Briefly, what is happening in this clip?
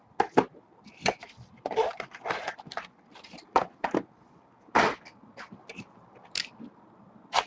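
Trading-card packaging and cards being handled: irregular short crinkles, crackles and scrapes, with quiet gaps between them.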